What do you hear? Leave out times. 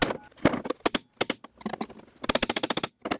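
Hammer blows on a wooden block held against a snowmobile's bent aluminum bulkhead to straighten it, with the metal ringing after each strike.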